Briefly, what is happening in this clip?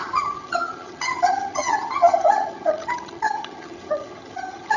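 German shorthaired pointer puppies whimpering and yipping in quick succession while they play, many short high calls falling in pitch.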